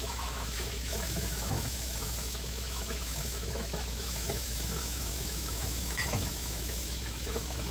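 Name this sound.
kitchen tap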